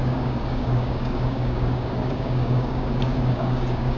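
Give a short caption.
A steady low mechanical hum holding one pitch, over a constant background rush.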